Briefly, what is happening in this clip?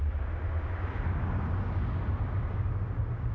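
Steady low rumble of ambient background noise.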